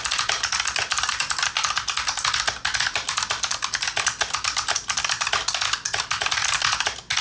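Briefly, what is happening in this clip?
Typing on a Razer Huntsman Mercury Edition keyboard with its clicky Razer Purple opto-mechanical switches.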